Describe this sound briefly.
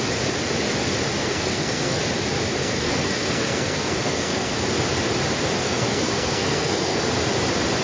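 Wide waterfall pouring into a pool below: a loud, steady rush of falling water that does not let up.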